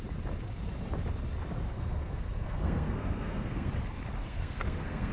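Wind buffeting the microphone of a camera on a mountain bike ridden downhill, with a steady rumble and scattered knocks and rattles from the bike over rough, rocky trail.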